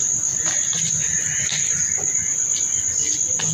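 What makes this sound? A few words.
insect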